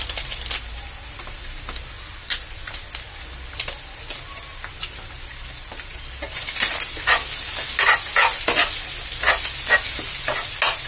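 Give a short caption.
Eggs frying in a pan with a faint sizzle, while a steel spatula scrapes and taps against the pan as it breaks up and stirs them.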